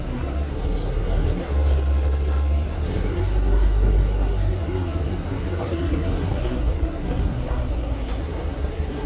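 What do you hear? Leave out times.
Double-decker bus in motion heard from the upper deck.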